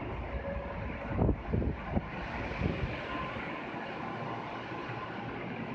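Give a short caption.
Steady hum and hiss of a stopped Osaka Municipal Subway 22 series train standing at an underground platform with its doors open.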